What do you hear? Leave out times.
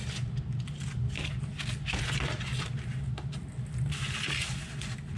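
Handling sounds as a lipo battery and its wires are moved and laid out on a cardboard-covered bench: rustles, scrapes and several sharp clicks, over a steady low hum.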